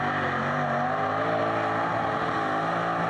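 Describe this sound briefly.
Light Modified class pulling tractor's engines running flat out under load as it drags a weight-transfer sled down the track, a loud, steady engine note whose pitch wavers slightly.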